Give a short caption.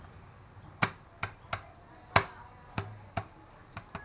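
A run of sharp knocks and clicks as hands fit parts onto a Yamaha scooter's CVT cover, plastic and metal striking each other.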